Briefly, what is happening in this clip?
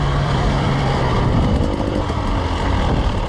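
Enduro motorcycle engine being ridden hard over rough dirt.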